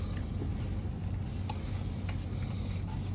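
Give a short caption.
Steady low hum inside a parked car's cabin, with scattered light clicks and rustles of a cardboard food box being handled and someone eating.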